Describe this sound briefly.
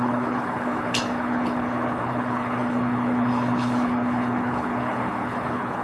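Steady low hum of background noise, with a few small sharp clicks as wire connectors are pushed into the grinder's display circuit board.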